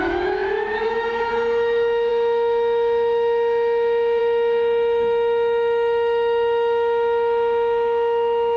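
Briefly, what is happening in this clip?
Fire siren sounding a slow wail.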